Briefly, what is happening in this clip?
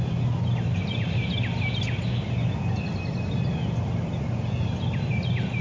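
Eastern wild turkeys gobbling.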